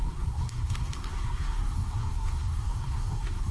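Steady low hum of the recording setup, with a few faint, short clicks as dots are tapped onto the drawing.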